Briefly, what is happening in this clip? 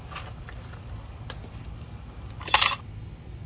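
A few faint clicks and taps of tool handling against the hollow plastic body of a ride-on toy car.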